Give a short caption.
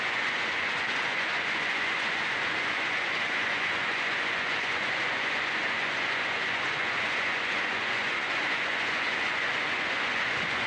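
Steady rain falling on wet ground and puddles and on the corrugated metal roof overhead, an even hiss that holds without a break.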